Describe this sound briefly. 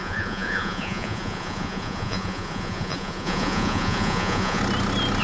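An engine running steadily at idle, with birds chirping now and then over it.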